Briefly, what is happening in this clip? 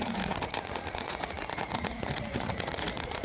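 Fireworks display: repeated sharp bangs and crackling bursts at irregular intervals, over a steady background din.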